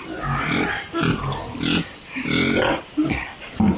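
A pig grunting in short, irregular bursts, with one sharp knock near the end.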